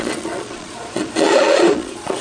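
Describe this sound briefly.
Metal parts of a DIY plastic extrusion machine being handled and fitted together: a steel nozzle is screwed onto the threaded barrel and a brass band heater is handled, making scraping, rubbing sounds in several short bursts.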